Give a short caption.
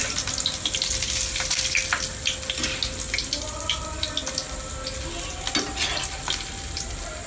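Pork mesentery pieces (chicharon bulaklak) frying in hot oil in a wok with a steady sizzle.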